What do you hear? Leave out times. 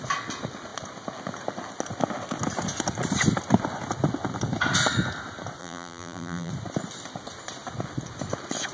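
Horse's hoofbeats on the dirt of a round pen as it is ridden around at a lope.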